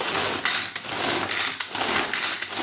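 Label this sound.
food chopper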